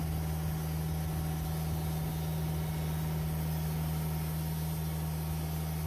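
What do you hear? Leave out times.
Band sawmill running, its engine note steady while the blade cuts through a cedar log with a dense hiss.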